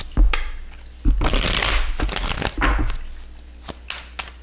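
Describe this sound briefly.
A tarot deck being shuffled and handled by hand: scattered slaps and taps of cards.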